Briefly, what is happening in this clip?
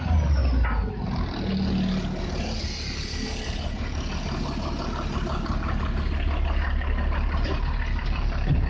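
International DT466E six-cylinder turbo diesel idling steadily.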